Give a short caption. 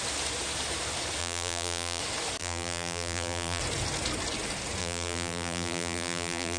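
Steady, even hiss of rain falling, mixed with pork belly sizzling on the grill.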